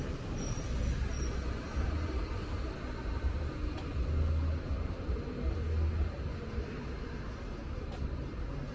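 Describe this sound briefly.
Night-time city street ambience: a steady low rumble of traffic, with a bus running further up the street.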